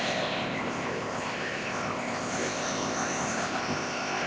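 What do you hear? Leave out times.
LPG spray torch (gas-gun burner) burning with a steady, continuous hiss of the flame, its tone wavering slightly as the torch is swept back and forth low over the floor.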